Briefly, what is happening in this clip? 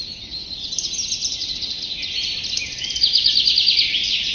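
Woodland birds singing.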